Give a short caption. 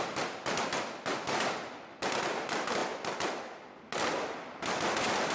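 Several pistols firing in rapid, overlapping shots, each with a short echoing tail.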